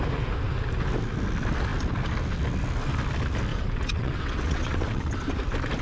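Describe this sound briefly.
Mountain bike descending a loose, rocky dirt trail: tyres crunching over gravel and the bike rattling over stones, mixed with steady wind buffeting on the camera microphone.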